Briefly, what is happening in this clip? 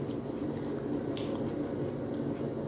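Crisp crunches of raw cucumber being bitten and chewed close to the microphone, coming at irregular moments, over a steady low hum.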